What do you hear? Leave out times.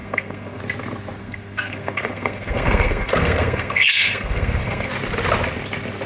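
Budgerigars bathing in a plastic bird bath under a trickle of water: irregular splashing and wing fluttering in the water, with short chirps now and then.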